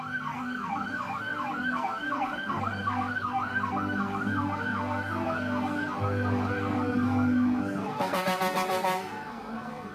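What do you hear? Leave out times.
Ambulance siren sounding.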